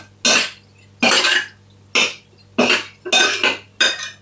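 Spoon and fork clinking against a bowl as a noodle salad is tossed by hand: short sharp clinks, unevenly spaced about every half second.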